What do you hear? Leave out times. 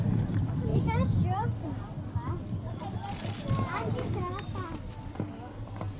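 Indistinct chatter of onlookers standing at an arena rail.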